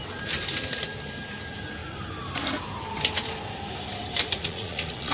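Steady low background noise with scattered clicks, and a faint long tone that holds and then slowly falls in pitch over a few seconds.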